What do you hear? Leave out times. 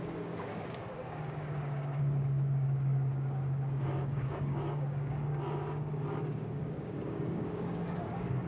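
Turbocharged Hyundai Tiburon 2.0-litre four-cylinder engine running hard on track, heard from inside the cabin over road and wind noise.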